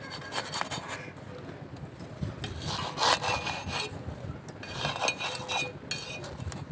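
Knife blade scraping under a naan on a tawa, prying it loose from the griddle in a few irregular strokes.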